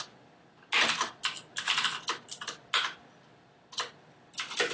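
Typing on a computer keyboard: quick runs of keystrokes with short pauses between them, the loudest run about a second in.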